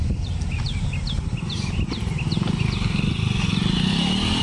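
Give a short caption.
Massey Ferguson tractor's diesel engine running steadily, heard close to the ground.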